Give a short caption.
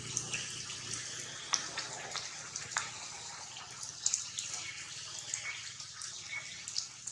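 Rain dripping onto leaves: scattered, irregular sharp drops over a faint steady hiss.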